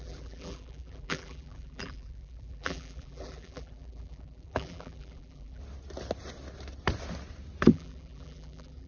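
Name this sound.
hatchet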